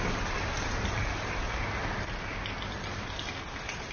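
Rain falling steadily, an even hiss.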